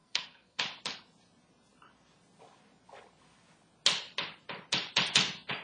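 Chalk writing on a blackboard: a run of sharp taps and short scratches as letters are written, a lull of about three seconds, then a quicker run of strokes.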